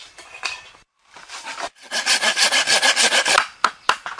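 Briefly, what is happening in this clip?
Hand-sawing through a wooden plank in two long rasping runs.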